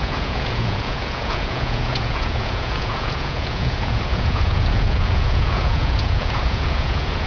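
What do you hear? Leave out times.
Heavy rain falling steadily.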